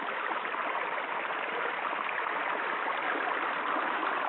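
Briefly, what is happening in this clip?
Small rocky stream trickling and splashing over stones in low cascades.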